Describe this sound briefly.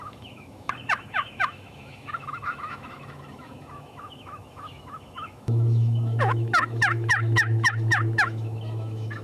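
A flock of wild turkeys calling.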